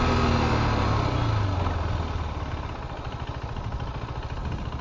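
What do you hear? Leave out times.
KTM RC 390's single-cylinder engine idling with a steady low pulse.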